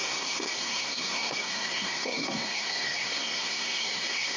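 Small electric motor of a toy Christmas train whining steadily as the train runs around its track, with a few light knocks along the way.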